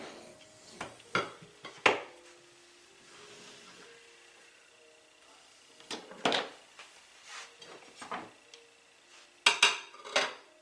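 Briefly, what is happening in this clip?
Clinks and knocks of a glass mixing bowl and stand-mixer parts being handled: the bowl set down on the counter and the mixer's beater taken off.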